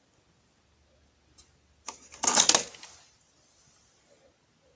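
A chewed-up cassette being pulled out of the open door of a Magnavox boombox's cassette deck: a click, then a short plastic rattle and scrape lasting under a second.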